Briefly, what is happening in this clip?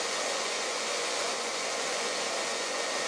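Dumore 44 tool post grinder running at high speed while its wheel is dressed with a diamond, together with a vacuum cleaner drawing off the dressing dust: a steady, even whirring hiss that does not change.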